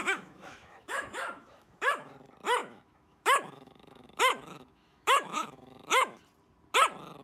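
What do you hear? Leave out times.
A dog barking and growling.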